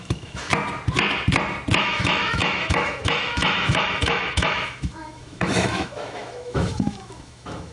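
Kitchen knife chopping fruit on a wooden cutting board: about a dozen quick, even strokes, roughly three a second, then a few scattered knocks of the blade on the board near the end.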